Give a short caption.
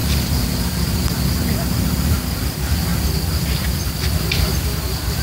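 Insects trilling steadily at a high pitch over a low rumble, with a few faint clicks.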